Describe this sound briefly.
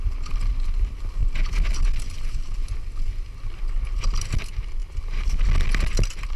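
Mountain bike riding a dirt trail, heard from a chest-mounted action camera: heavy low rumble of wind on the microphone and tyres on the trail, with the bike rattling and knocking over bumps.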